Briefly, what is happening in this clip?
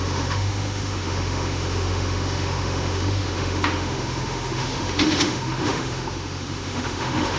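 JCB 3DX backhoe loader's diesel engine running steadily.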